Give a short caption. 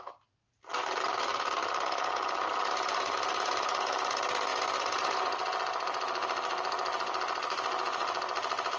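Small battery-powered motor spinning magnets that drive a model boat's flapper paddle, making a fast, even mechanical buzz.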